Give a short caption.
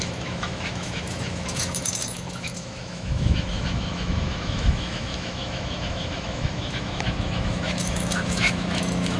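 A fluffy white puppy and a small terrier play-fighting, with short dog vocal sounds scattered throughout.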